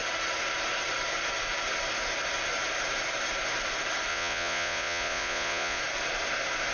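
Hand-held hot-air dryer blowing a steady, even hiss, held close over paper to dry a fresh layer of Posca paint-marker colour.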